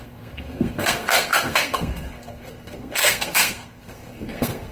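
Nerf dart blasters being primed and fired: a handful of sharp clacks and pops about a second in, then two more a couple of seconds later.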